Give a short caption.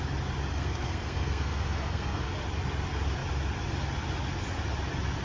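Semi truck's diesel engine rumbling steadily as the tractor rolls slowly across the lot.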